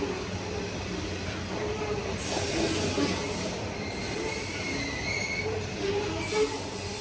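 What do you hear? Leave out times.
Freight train of hopper wagons rolling past close by: a steady rumble and rattle of steel wheels on the rail.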